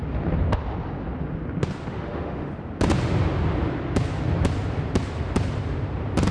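Daytime fireworks aerial shells bursting overhead in a string of about nine sharp bangs, coming closer together in the second half, over a continuous low rumble.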